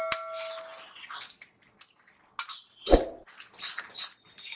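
Steel spatula scraping and stirring thick masala paste frying in oil in a kadai, in repeated strokes about once or twice a second, with a dull knock about three seconds in. A bell-like ring fades out in the first second.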